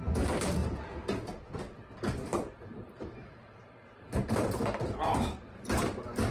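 Bubble hockey table in play: rapid clacks and knocks as the players' control rods are worked and the puck strikes the figures and boards under the dome. The knocking comes in bursts, with a brief lull a little after the middle.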